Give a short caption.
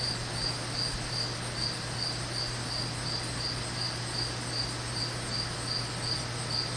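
Crickets chirping.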